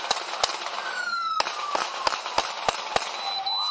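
Volley of police officers' handgun fire: two shots, a pause of about a second, then six more in quick succession at about three a second. A police siren wails underneath.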